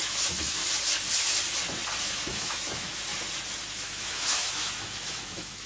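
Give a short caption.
Steady hissing rush of water with a few light knocks over it.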